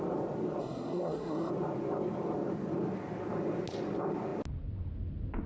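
A football struck hard by a kicking foot: one sharp thud about three and a half seconds in, over a steady background hiss. Just after it, the sound cuts abruptly to a deep low rumble, with one more thud in it.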